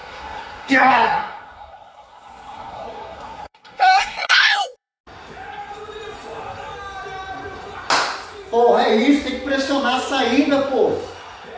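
A man's wordless celebratory yelling: a long falling cry, then a rising whoop. The sound drops out briefly near the middle. About seven and a half seconds in comes a single sharp slap, followed by more voices.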